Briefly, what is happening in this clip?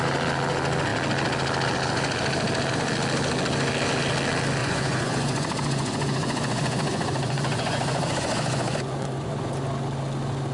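Light helicopter close by, coming in low, its rotor beating and engine running steadily with a wide rushing hiss.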